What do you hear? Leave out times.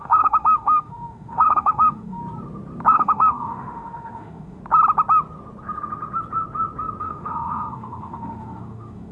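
Zebra doves (perkutut) cooing: short phrases of rapid staccato notes repeated over and over.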